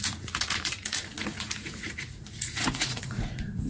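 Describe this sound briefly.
Clear plastic binder pocket crinkling and rustling in irregular crackles as a trading card is pushed into it by hand.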